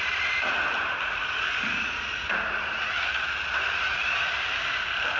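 Small electric motors of 1/16-scale Jada RC drift cars whining steadily as the cars drive around, with two sharp knocks, the first just under a second in and the second about two seconds later.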